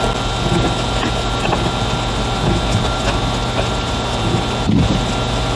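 Kitchen knife chopping canned whelks on a cutting board: scattered light taps of the blade on the board, with one heavier knock about four and a half seconds in.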